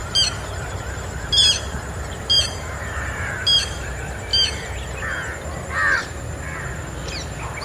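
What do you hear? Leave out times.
Wild birds calling.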